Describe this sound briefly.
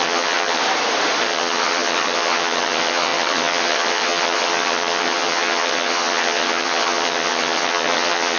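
Jōren Falls, a tall waterfall plunging into its pool, making a steady, even rush of falling water.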